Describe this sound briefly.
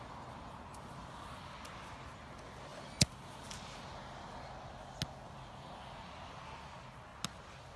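Soccer ball being kicked and touched.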